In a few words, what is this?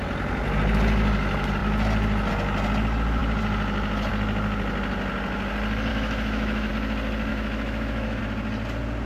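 truck engine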